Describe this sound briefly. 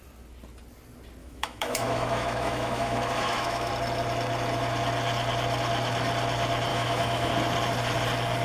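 Millrite milling machine's motor and spindle running while drilling into steel box tubing.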